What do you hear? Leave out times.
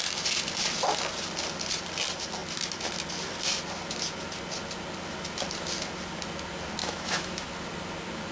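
A sheet of origami paper being folded and creased by hand, rustling and crinkling in irregular short crackles, busier in a couple of stretches.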